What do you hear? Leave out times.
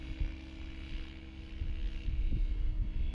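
GAUI X7 radio-controlled helicopter flying overhead: the steady whine of its rotors and motor.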